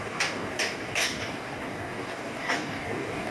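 Small dump truck's engine idling steadily, with about six sharp metallic clanks spread through as the rear tailgate latch is worked by hand before tipping the load.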